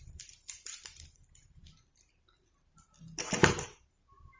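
Small clicks and taps of gel polish bottles and plastic pieces being handled on a table, then a louder, longer rattle about three and a half seconds in as a fan of plastic nail swatch tips is handled.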